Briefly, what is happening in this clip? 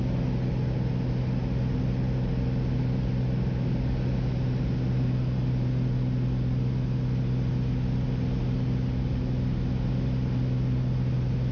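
Single-engine light aircraft's piston engine and propeller running at high power during takeoff and climb-out, heard as a loud, steady drone from inside the cabin.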